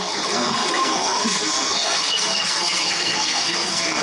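Outdoor tree-canopy ambience: a steady high hiss with faint, scattered bird chirps.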